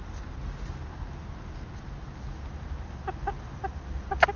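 Young chickens giving a few short, soft clucks about three seconds in, over a low steady rumble, followed by one sharp click just before the end.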